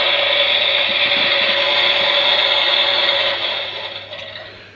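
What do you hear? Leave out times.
Toy front-loading washing machine's small electric motor turning the drum with a steady whine.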